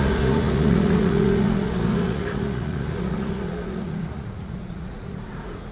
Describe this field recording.
Walking through the market, Traffic Sound